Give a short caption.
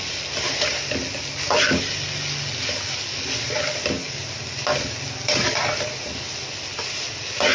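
Metal spoon stirring boiled chickpeas in a steel pan of frying masala: irregular sharp clinks and scrapes of the spoon against the pan over a steady sizzle, as the chickpeas are fried (bhunai) in the spices.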